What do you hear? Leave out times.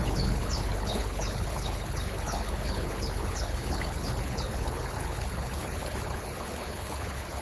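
Water trickling and flowing steadily.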